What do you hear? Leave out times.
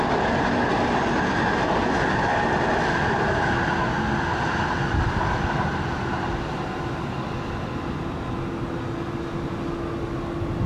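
A train passing by.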